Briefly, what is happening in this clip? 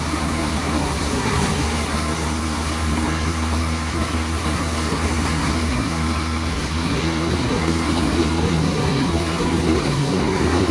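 Diesel engines of SANY hydraulic excavators running steadily under load as the machines lift a wooden cabin, a deep continuous engine drone.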